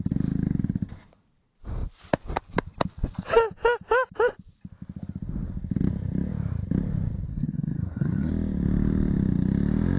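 Sport motorcycle engine revving hard under load while the stuck bike's rear tyre digs into loose stones and soil. A short burst of revs and a brief pause come first. A run of clicks and knocks from stones clattering and scraping follows. Then comes a long steady rev through the second half.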